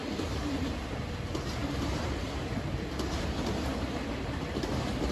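Mixed freight train's autorack cars rolling past at close range: a steady rumble of steel wheels on rail.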